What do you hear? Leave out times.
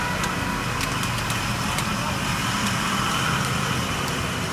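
Street traffic noise: a steady rumble of passing road vehicles.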